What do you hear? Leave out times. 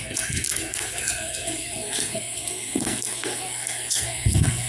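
Clear plastic coin-album sleeves crinkling and crackling with irregular clicks as fingers press on the pockets and turn the page.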